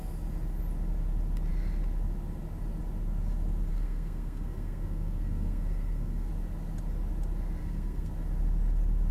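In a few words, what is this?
car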